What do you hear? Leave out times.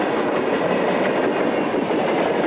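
Freight cars of a long Conrail train rolling past: a steady rumble with the clatter of steel wheels on the rails.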